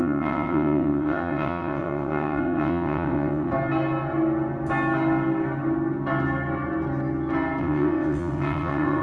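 Church bells pealing: several bells struck one after another, a little under a second apart, their tones ringing on and overlapping.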